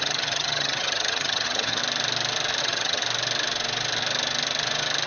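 Film projector running: a steady, even mechanical rattle and whir.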